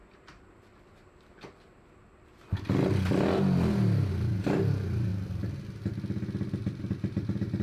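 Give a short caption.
Honda Z50R mini bike's rebuilt 108cc big-bore four-stroke single.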